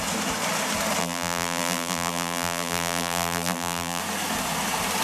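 Electric coffee huller running steadily, its drum rubbing the parchment husk off dried coffee beans, with a dense rattle of beans passing through.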